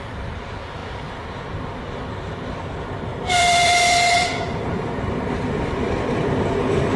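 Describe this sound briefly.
A 2TE116 twin-section diesel locomotive running light without a train approaches, its diesel engines and wheels growing louder.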